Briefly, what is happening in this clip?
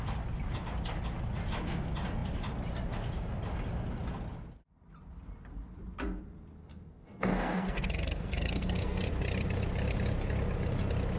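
Vintage Farmall tractor's four-cylinder engine running steadily as the tractor drives along.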